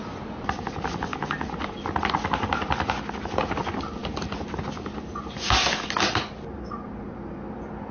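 Seeds pattering as they are shaken from a paper pouch onto vegetables in a bowl, a quick run of small ticks. About five and a half seconds in, the paper bag rustles loudly twice.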